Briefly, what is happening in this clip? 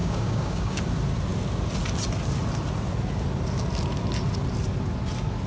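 Scattered light crackles and clicks of dry leaf litter as monkeys move about on it, over a steady low rumble.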